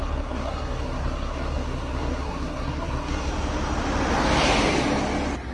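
Fire truck's diesel engine running steadily, a low rumble. About four seconds in, a louder rushing noise swells and then cuts off abruptly.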